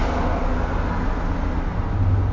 atelierhaus salzamt: offenes atelierfenster, sirenenprobe
10 January 2015, 12:00